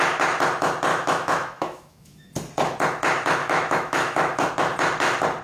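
Large knife chopping raw beef diaphragm (pannicolo) on a wooden cutting board, quick even strokes about seven a second. The chopping stops briefly about two seconds in, then resumes. This is the meat being hand-chopped with the knife for tartare, not ground.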